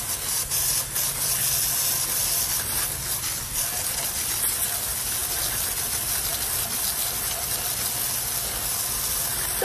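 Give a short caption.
Garden hose spray nozzle jetting a steady, hissing stream of water against a steel rear bumper and receiver hitch.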